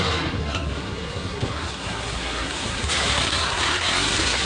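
Brutus's 47-litre BMW VI aircraft V12 running loud and deep under throttle through a burnout, rear tyres spinning in smoke, then driving past. The deep low note swells again about three seconds in.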